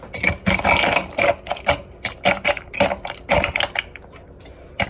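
Ice clinking against a drinking glass as a boba drink is stirred: quick, irregular clinks, some with a short ring, thinning out about three and a half seconds in, with a few more near the end.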